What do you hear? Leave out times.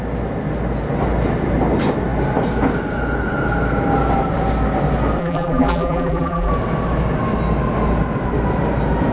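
Train running, heard from inside the carriage: a steady rumble of wheels on track with scattered clicks over the rail joints.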